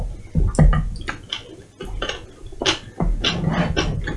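Chewing on crunchy Fit Crunch protein bar pieces: irregular crunches and crackles at an uneven pace.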